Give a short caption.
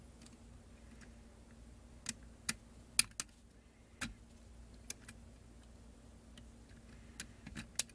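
LEGO Technic plastic beams and pins being handled and pressed together: irregular sharp plastic clicks and snaps, a few much louder than the rest.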